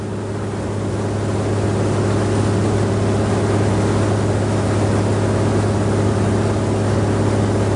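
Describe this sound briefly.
The engine of a wooden riverboat running under way, a steady, loud, low hum.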